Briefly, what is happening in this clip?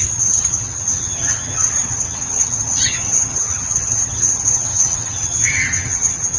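Insects, such as crickets, trilling in one steady high-pitched drone.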